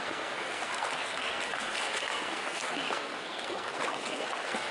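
Stream water rushing steadily, with a few short high chirps over it.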